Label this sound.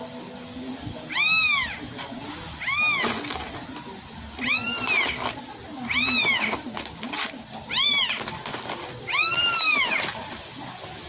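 kitten mews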